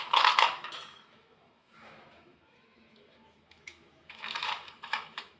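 Thick white slate pencils clicking and clattering against one another as they are handled and sorted by hand. The sound comes in two clusters of clacks, with a quieter lull of a few seconds between them.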